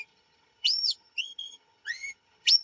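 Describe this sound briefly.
A shepherd's whistle commands to a working sheepdog: many short, sharp whistled notes, some rising and some falling.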